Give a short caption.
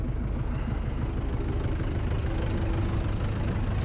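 Zetor tractor's diesel engine idling steadily.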